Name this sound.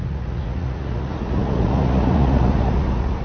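car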